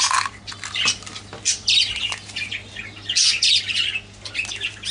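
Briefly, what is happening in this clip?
Plastic sweet wrappers crinkling and rustling in the hands in short bursts as the packets are opened.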